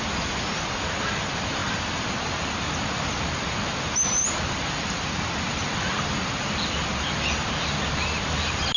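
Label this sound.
songbird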